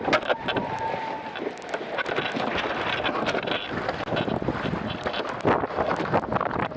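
Wind buffeting the camera microphone over water rushing and slapping against the hull of an A-class catamaran under sail, with frequent irregular knocks and splashes. A brief squeak sounds about half a second in.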